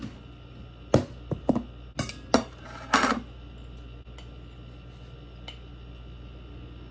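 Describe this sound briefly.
A metal spoon clinking against a ceramic mug, along with the handling of a glass jar and its metal lid.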